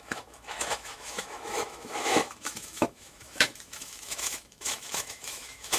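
Unboxing handling noises: cardboard box flaps and the dock's thin protective wrap rustling and crinkling as it is lifted out and peeled off, in short faint bursts with a few small knocks.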